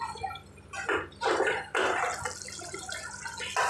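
Thick pea-and-tomato gravy bubbling in an aluminium kadai on the gas flame, with a few separate plops and splutters as bubbles burst, the sharpest about two seconds in and at the very end.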